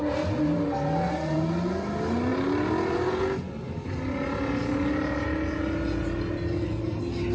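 Drift cars' engines revving hard as they pull away from the start line, the pitch climbing steadily. After a cut about three and a half seconds in, an engine holds a steady high note.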